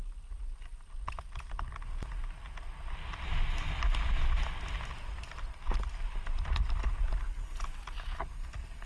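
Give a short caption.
Mountain bike riding downhill on a dirt trail, heard from a camera worn by the rider: wind rumbling on the microphone.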